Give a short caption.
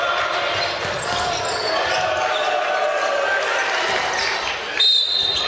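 Basketball game in a large gymnasium: a ball bouncing on the hardwood court under continuous shouting and calling from players and benches.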